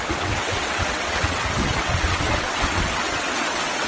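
Muddy pond overflow water rushing and splashing over and between riprap rocks in a spillway channel, a steady rushing from a heavy rain runoff.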